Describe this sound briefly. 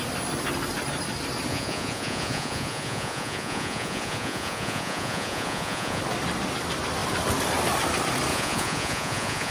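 Several electric model trains running at once on a layout.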